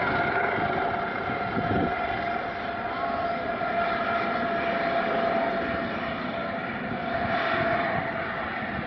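Helicopter lifting off and climbing away, its turbine engine and rotor running with a steady whine over a continuous roar.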